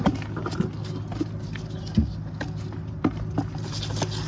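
Grape-picking shears snipping bunches off the vine: scattered sharp clicks and snaps, three louder than the rest, over a steady low hum.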